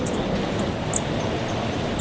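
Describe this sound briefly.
Rushing water of a stream running over rocks.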